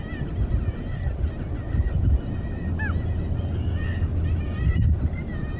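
Birds calling over and over in short, high calls, with one falling call about two and a half seconds in. Under them is a low rumble, with a louder thump about four and a half seconds in.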